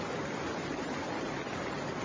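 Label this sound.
floodwater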